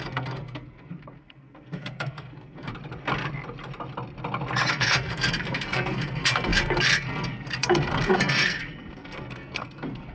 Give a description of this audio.
Quadruple contact microphone recording of a metal frame of a tent. Blowing wind forces the metal construction to crack and clank in complex and interesting ways. A little bit of distant traffic hum is also resonating here and there throughout the recording. Recorded with ZOOM H5.